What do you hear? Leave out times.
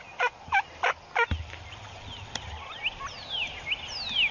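Wild turkeys calling.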